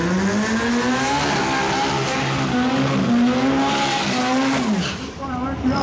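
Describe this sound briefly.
Car engine revving hard during a burnout, its pitch climbing and falling again and again, over the hiss and squeal of spinning rear tyres.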